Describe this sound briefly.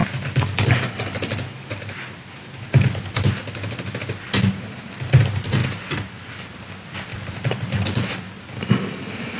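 Computer keyboard being typed on in short bursts of keystrokes, with brief pauses between the bursts.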